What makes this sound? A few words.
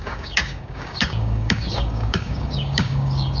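hammer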